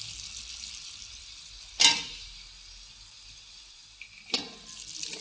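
Chicken pieces sizzling in a frying pan in a thickening sauce, a faint steady frying hiss. Two sharp clicks cut through it, about two seconds in and again near the end.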